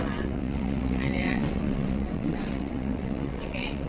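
Steady low hum and rumble inside an airport rail-link train carriage, with faint voices.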